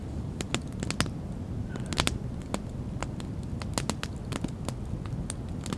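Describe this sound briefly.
Campfire of pine sticks crackling.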